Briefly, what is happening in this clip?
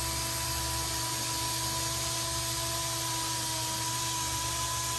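Milwaukee M18 cordless drill running steadily at one speed, spinning a headless wood screw that cuts the grout out of a floor-tile joint.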